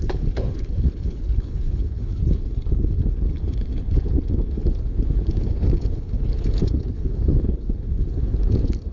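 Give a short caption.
Mountain bike ridden on a dirt trail: wind buffeting the microphone over the rumble of the tyres, with frequent knocks and rattles from bumps.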